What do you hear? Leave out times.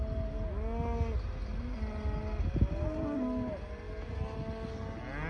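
A herd of black Angus cows and calves mooing, several long calls overlapping one another.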